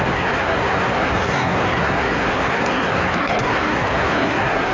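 Steady hiss of rain falling around the camp, mixed with meat sizzling on a griddle pan, with one sharp click about three seconds in.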